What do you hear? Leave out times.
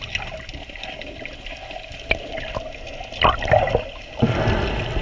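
Muffled underwater sound picked up by a snorkeller's camera.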